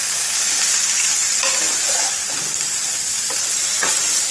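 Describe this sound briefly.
Boiled macaroni and chopped vegetables sizzling in hot oil in a pan while a spatula stirs and tosses them, with frequent sharp knocks and scrapes of the spatula against the pan.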